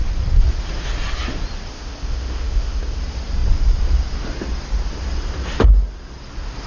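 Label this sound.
ladder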